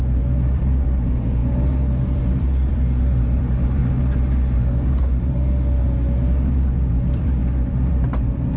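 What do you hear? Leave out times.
Bobcat E42 mini excavator's diesel engine running steadily.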